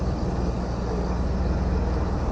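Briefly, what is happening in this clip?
A steady, low mechanical hum with an even wash of outdoor noise, like an engine or machinery running continuously close by.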